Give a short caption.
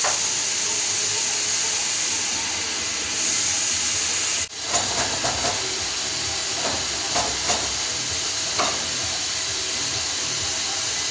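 A steady hiss with scattered light metallic clicks and knocks as the metal mould parts are handled and fitted.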